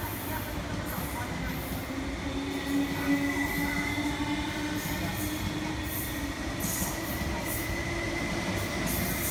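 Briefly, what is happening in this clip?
MTR East Rail Line electric multiple unit moving along the platform: its traction motors whine in slowly gliding tones under a steady running rumble.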